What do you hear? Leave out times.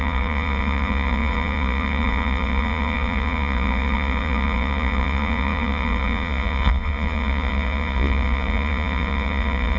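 Several 250 cc race motorcycles idling steadily.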